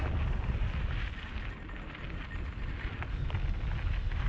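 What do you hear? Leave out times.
Wind buffeting the microphone as a mountain bike rolls fast down a rocky dirt trail, with the tyres crunching over dirt and gravel and a few small rattles from the bike over bumps.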